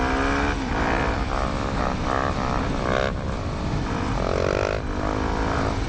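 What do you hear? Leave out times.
Motorcycle engine revving in repeated rising surges, its pitch climbing and dropping back again and again, over a heavy wind rumble on the microphone at riding speed.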